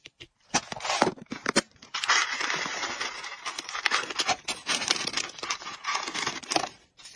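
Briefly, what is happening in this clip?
Metal scoop digging into dry, crunchy hamster treats and tipping them into a clear plastic tub: bursts of crisp rattling and crunching, with short pauses between scoops.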